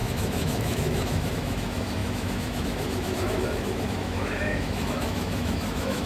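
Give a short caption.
Marker pen tip rubbing along the edges of a die-cut paper window: faint, continuous scratchy rubbing.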